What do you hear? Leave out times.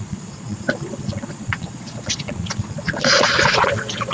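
Puppies eating and lapping from a steel bowl: irregular small clicks and slurps.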